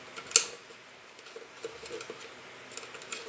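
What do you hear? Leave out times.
Thin PET bottle plastic crackling and clicking as its snipped cut edge is bent inward by hand: a few sharp clicks.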